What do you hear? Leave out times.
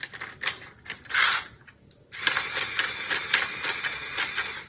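Small LEGO machine driven by an electric motor, its plastic gears and linkages running with a rapid clattering rattle.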